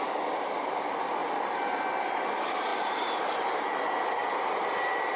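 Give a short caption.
Distant DF200 diesel-electric locomotive hauling a train of tank cars, its running noise a steady hiss.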